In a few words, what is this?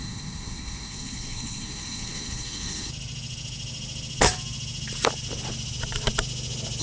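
air rifle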